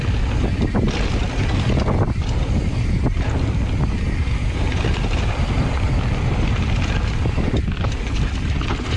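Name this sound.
wind noise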